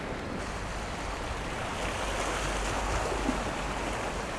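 Small waves washing against the rocks of a jetty, a steady wash of surf noise with a low rumble underneath.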